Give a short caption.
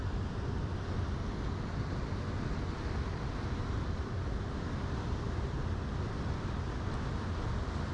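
Steady running noise of a moving vehicle: a low rumble with an engine hum.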